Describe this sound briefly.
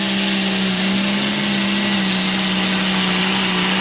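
John Deere light limited pro stock pulling tractor's single-turbo diesel engine building revs while hooked to the sled, with a high whine rising in pitch.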